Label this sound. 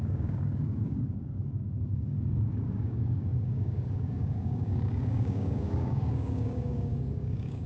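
motorcycle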